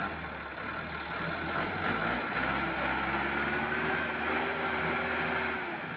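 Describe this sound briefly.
Massey Ferguson 385 tractor's diesel engine running hard under load, its pitch wavering up and down, as the rear wheel spins and digs into loose soil.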